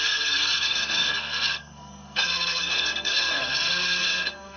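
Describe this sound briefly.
An electric etching tool buzzing as its tip engraves a VIN into the painted steel shell of a catalytic converter.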